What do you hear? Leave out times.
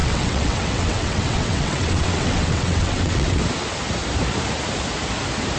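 Texolo waterfall's heavy torrent crashing into its plunge pool: a loud, steady rush of falling water.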